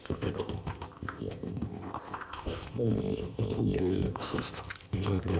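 French Bulldog eating a slice of raw green vegetable from a hand and snuffling close to the microphone. The noisy mouth and breathing sounds are loudest from about two and a half seconds in, and again just before the end.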